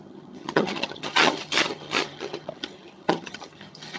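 RV skirting fabric being handled and fitted: irregular rubbing and rustling, with a couple of sharp clicks as snap buttons are pushed onto their studs.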